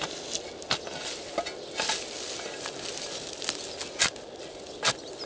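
A steel spade cutting into turf and matted dry grass: irregular crunching, rustling and scraping strokes, with a sharp crunch a little over four seconds in as the loudest.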